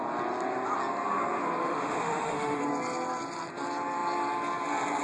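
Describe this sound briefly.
Several racing car engines running on the track, their overlapping notes rising and falling in pitch as the cars accelerate and slow through the corners.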